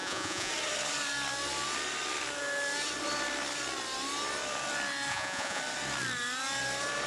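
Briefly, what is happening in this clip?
Outrage Velocity radio-controlled helicopter's nitro engine and rotor blades running hard through aerobatics. The pitch keeps rising and falling as the engine and rotors load and unload in the manoeuvres.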